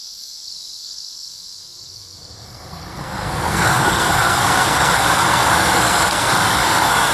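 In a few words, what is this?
insects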